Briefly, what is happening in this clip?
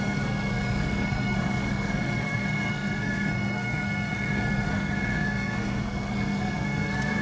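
Helicopter heard from inside the cabin in flight: a steady low drone from the engine and rotor, with a steady high whine over it.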